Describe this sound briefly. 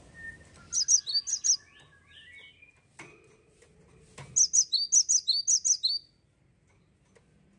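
Cinereous tit (gelatik batu) singing in three bursts of quick, high, repeated two-note phrases, with fainter, lower calls between the bursts.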